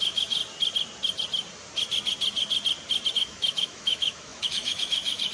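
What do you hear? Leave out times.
Collared kingfisher calling.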